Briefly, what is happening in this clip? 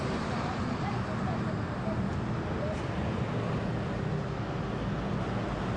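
A large vehicle's engine idling with a steady low rumble, over road traffic noise.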